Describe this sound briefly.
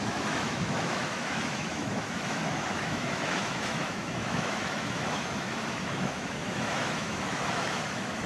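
Hot spring geyser gushing strongly: a continuous, steady rush of boiling water and steam spurting from the vents in the streambed.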